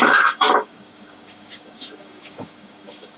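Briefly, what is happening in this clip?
Hands handling a small replacement chip and parts on a workbench: a few light clicks and soft rustles.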